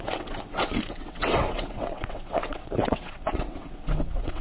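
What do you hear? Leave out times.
Close-miked biting and chewing of a braised meat roll.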